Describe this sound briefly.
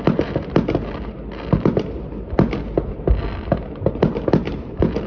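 Fireworks display.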